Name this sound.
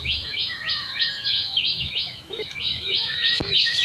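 bird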